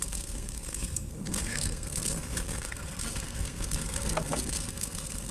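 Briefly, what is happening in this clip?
Mountain bike riding fast down loose dirt and gravel singletrack: the tyres crunch and the bike rattles, with many quick clicks and knocks over bumps, under a low rumble of wind on the microphone.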